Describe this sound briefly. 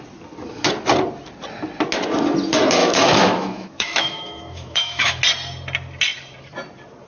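Handheld circular saw with a fine-tooth wood blade cutting aluminum plate.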